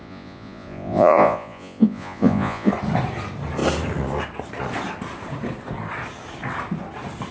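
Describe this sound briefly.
Two boxer dogs play-fighting.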